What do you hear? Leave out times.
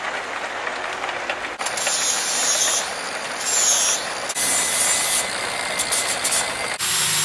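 Workshop power tools.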